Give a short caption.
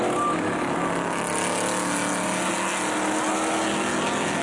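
Several street cars' engines running as they lap an oval track together, with voices from the crowd or a public-address announcer mixed in underneath.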